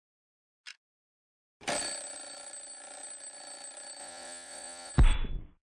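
Clock ticks about once a second, then an alarm clock bell rings loudly for about three and a half seconds and is cut off by a loud thump.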